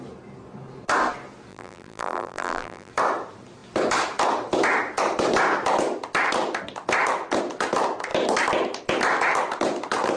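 A small group of people doing a slow clap. It starts with single claps about a second apart, then speeds up into a quick run of several claps a second, and cuts off suddenly near the end.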